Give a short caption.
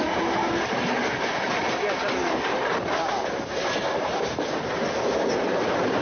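Running noise of a suburban local train heard from its open doorway: wheels clattering over rail joints under a steady rumble.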